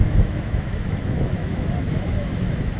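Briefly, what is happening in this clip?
Wind buffeting the microphone over the wash of small waves breaking on the shore, with faint voices.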